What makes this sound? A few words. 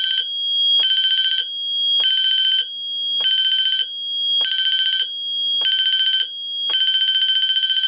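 fire alarm horn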